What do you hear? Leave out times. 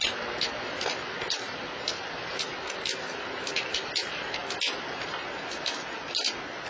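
Feral cats eating from a dish close to the microphone.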